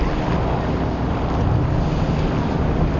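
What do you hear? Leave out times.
Motor yacht engines running steadily as the boat passes under way, a low hum under the rushing wash of its wake and the surf, with wind buffeting the microphone.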